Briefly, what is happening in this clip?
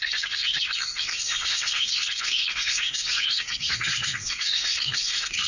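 A dense, unbroken chorus of many small songbirds chirping and twittering rapidly all at once: a mixed-species bird-lure (suara pikat) recording, played to draw wild birds in.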